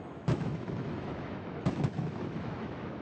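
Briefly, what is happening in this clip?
Aerial firework shells bursting in a rapid barrage.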